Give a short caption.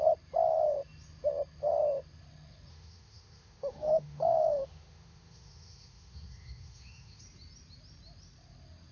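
Spotted dove cooing.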